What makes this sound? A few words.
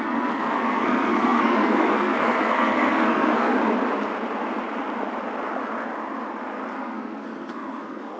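car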